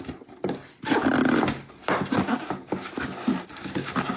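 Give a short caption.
Unboxing handling noise: a cardboard box and a plastic tray being handled, with scattered knocks and taps and the crinkling and tearing of plastic and tissue wrapping.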